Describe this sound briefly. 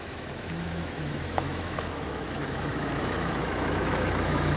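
Car engine running with a steady rumble that grows gradually louder.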